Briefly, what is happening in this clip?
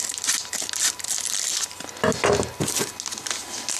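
Foil wrapper of a trading-card pack crinkling as it is cut open with scissors and handled, in quick irregular crackles.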